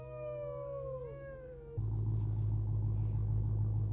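A high whine that falls slowly in pitch for about two seconds, then the Dodge Challenger SRT Hellcat Redeye's supercharged 6.2-litre Hemi V8 idling steadily, heard close to its exhaust tips.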